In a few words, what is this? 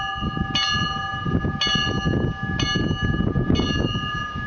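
crossing bell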